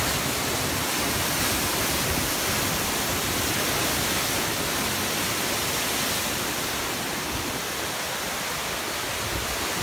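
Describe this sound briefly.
Sea waves breaking over rocks and a stone pier wall: a continuous rush of churning white water that swells and eases as successive waves break and drain away.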